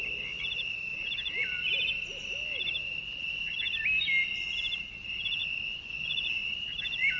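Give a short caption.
Wildlife-style ambience: a steady, high-pitched pulsing trill.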